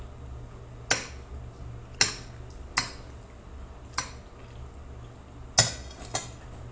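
Metal utensils clinking against a plate as food is served with tongs: six sharp clinks spread out, the loudest about two-thirds of the way through, over a low steady hum.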